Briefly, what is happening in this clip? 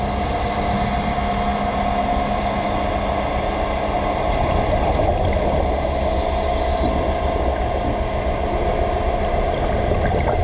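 Underwater, a scuba diver's regulator breathing.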